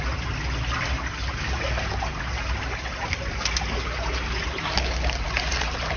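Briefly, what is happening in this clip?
Water running and trickling steadily in a covered roadside drainage ditch, with a low rumble underneath and a few small clicks.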